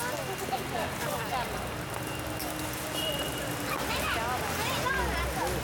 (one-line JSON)
{"title": "朱昌公園, Taipei City - Birdsong", "date": "2014-02-17 17:44:00", "description": "Birdsong, in the Park, Traffic Sound, Children's play area\nPlease turn up the volume\nZoom H6 M/S", "latitude": "25.06", "longitude": "121.54", "timezone": "Asia/Taipei"}